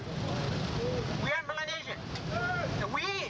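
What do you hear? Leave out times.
A man's voice amplified through a handheld megaphone, in several short phrases separated by pauses, over a steady low background rumble.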